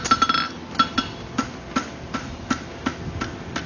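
Hand hammer striking a red-hot steel horseshoe on the anvil: a quick flurry of blows, then a steady run of about three a second, each with a short metallic ring.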